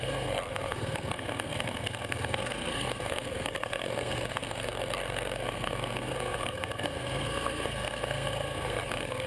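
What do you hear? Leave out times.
Supermoto motorcycle engine running steadily as the bike is ridden, the note holding fairly even throughout.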